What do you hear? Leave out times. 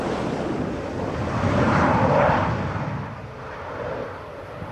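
Eurofighter Typhoon jet's twin EJ200 turbofan engines rushing as it rolls out nose-high on the runway after touchdown.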